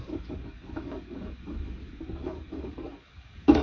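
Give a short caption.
An Equate warm-mist humidifier being handled and unpacked: irregular rubbing and scraping with scattered clicks and knocks.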